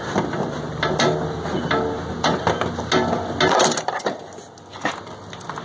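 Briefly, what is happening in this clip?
Scattered light clicks and knocks as hands work the hoses and fuel filter off a mower's fuel line.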